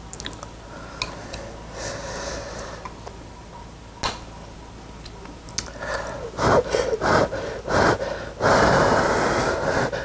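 A person blowing on hot, steaming ramen noodles to cool them. There are several short puffs, then one longer blow in the second half. Earlier, faint chopstick clicks against a bowl are heard, with one sharper click about four seconds in.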